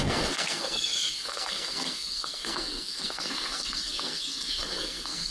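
Footsteps crunching through woodland leaf litter and brush, with a loud bump at the very start, under a steady high-pitched insect drone. A few short bird chirps about a second in.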